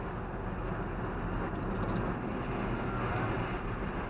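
Steady road and engine noise of a car driving at speed, heard from inside its cabin: an even rumble and tyre hiss with no sudden events.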